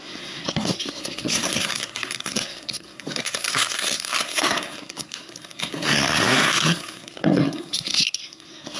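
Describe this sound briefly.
Black plastic wrap and packing tape being ripped and crumpled off a cardboard shipping box, in irregular bursts of tearing and crinkling.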